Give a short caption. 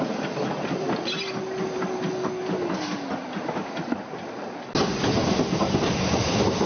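Steam locomotive 41313, an Ivatt Class 2 tank engine, running, heard from its footplate: the steady sound of the engine and its wheels on the rails.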